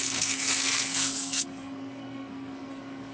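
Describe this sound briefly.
Steady electrical hum of bench lab equipment.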